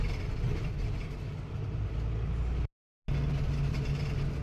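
Truck engine running under way, heard from inside the cab as a steady low hum with road and cab noise over it. The sound drops out completely for a moment about three seconds in, then carries on as a steadier hum.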